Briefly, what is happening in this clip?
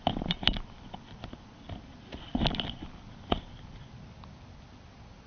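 Golf club swings on a tee: a few sharp clicks and knocks.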